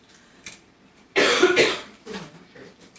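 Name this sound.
cough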